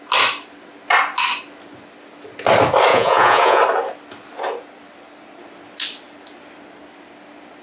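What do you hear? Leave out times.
Hand work on small tool parts: scattered, irregular clicks and knocks of parts and tools being picked up and set down.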